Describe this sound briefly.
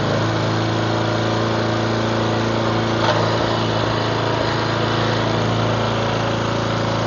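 Kubota self-binding walk-behind reaper running on its small four-stroke engine, with the machine rattling. The engine note is steady.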